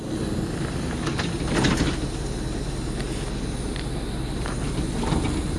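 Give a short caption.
Bus on the move, heard from inside the cabin: a steady engine and road rumble.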